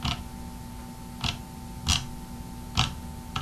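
Five faint, sharp clicks spaced irregularly, over a faint steady electrical hum.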